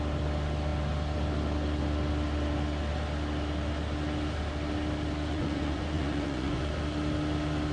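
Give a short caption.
1997 Johnson 25 hp two-stroke outboard motor running at a steady cruising speed, with water rushing along the hull.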